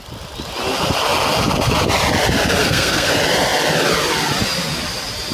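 Quadcopter's four 1000kv brushless motors and propellers spinning up into a loud whine about half a second in; the pitch climbs, wavers, then drops as the sound eases near the end. Wind buffets the microphone throughout.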